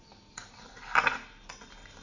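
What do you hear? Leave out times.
Metal spoon scraping and clinking against a bowl while mixing butter with ground sugar, in irregular short strokes.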